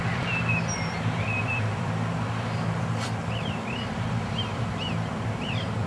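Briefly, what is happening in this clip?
Outdoor ambience: birds chirping in quick series of short calls over a steady low hum.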